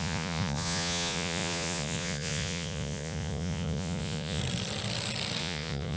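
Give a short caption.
Demolition derby cars' V8 engines running and revving together, loud and continuous, with the pitch rising and falling as the drivers throttle up and back off.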